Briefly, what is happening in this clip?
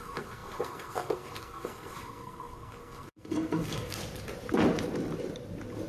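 Hard plastic purifier parts being handled: scattered clicks and knocks as a white plastic fitting is turned and set against the purifier's plastic cover.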